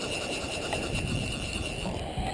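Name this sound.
fly reel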